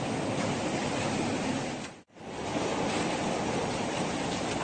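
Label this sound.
river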